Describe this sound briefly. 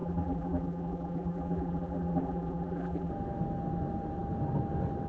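Singapore MRT train carriage running between stations.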